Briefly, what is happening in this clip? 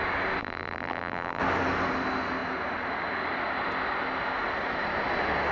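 Boeing 747-400F freighter's four jet engines running at taxi power as the aircraft swings round onto the runway: a steady rush of engine noise with a thin, steady high whine over it.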